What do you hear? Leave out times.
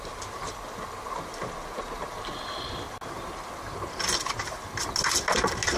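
Handling noise from fishing tackle.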